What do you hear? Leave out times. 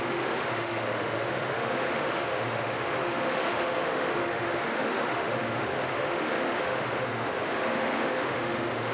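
Twin Austro AE300 turbodiesel engines and propellers of a Diamond DA42-NG at climb power, heard inside the cabin as a loud, steady drone.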